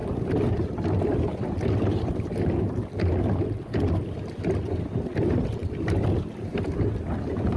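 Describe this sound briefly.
Wind buffeting the phone's microphone, a steady gusty rumble, with many scattered light clicks and knocks mixed in.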